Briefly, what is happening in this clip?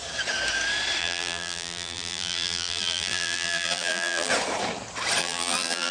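Electric motors and gearbox of a Traxxas E-Maxx RC monster truck whining under throttle. The pitch rises and falls as it speeds up and slows.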